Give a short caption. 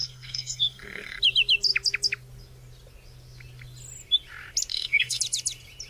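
Common nightingale singing: phrases of rapid repeated notes and trills in bursts with short pauses between.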